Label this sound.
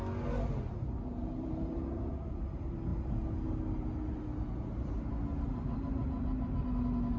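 car engine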